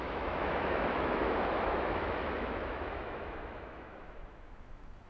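Jet airliner passing close by on final approach to land, its engine noise swelling to a peak about one and a half seconds in and then fading away.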